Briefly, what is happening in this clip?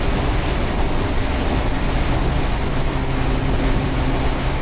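Echizen Railway electric train running between stations, heard from inside the car: a loud, steady rumble of wheels on rail with a low motor hum.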